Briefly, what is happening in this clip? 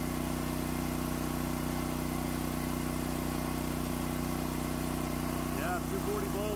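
Westinghouse WGen9500DF dual-fuel portable generator, a single-cylinder gasoline engine, running steadily with an even drone while carrying a heavy electrical load: a 4-ton central AC plus most of a house's circuits.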